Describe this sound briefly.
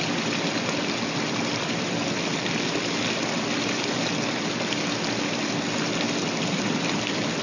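Steady running-water sound, an even hiss without breaks, with a faint low hum underneath.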